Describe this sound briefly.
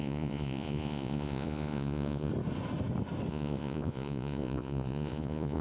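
Handheld butane canister torch burning with a steady hiss as its flame heats a bitumen waterproofing membrane.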